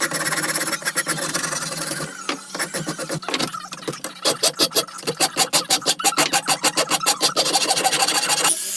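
A metal file rasping across a wooden hammer handle held in a bench vise, shaping it in quick, even strokes, several a second, with a couple of short pauses. Near the end the filing stops and a steady hum with a wavering pitch takes over.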